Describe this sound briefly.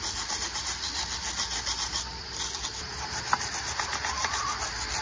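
Small wire brush scrubbing the ignition coil contacts of an outboard motor clean: faint, rapid back-and-forth scratching strokes.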